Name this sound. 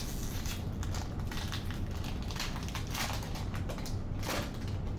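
foil wrapper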